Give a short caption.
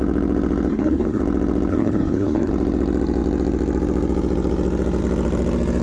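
Aprilia Tuono V4 1100 Factory's V4 engine idling steadily just after a cold start.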